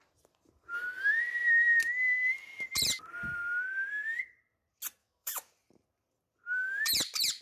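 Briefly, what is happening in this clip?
Whistling: a series of long whistled notes, most gliding slowly upward in pitch and one held level.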